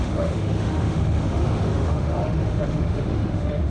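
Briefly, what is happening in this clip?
Passenger boat's engine running with a steady low rumble, heard from inside the boat's cabin as it cruises along the river.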